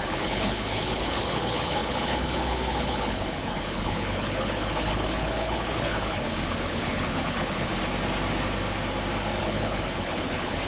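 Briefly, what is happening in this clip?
Onboard sound from the upper deck of a Scania N230UD double-decker bus on the move: a steady low engine rumble and road noise, with a faint whine that rises and falls as the bus speeds up and slows.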